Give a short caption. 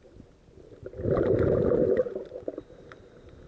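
Scuba diver breathing through a regulator underwater.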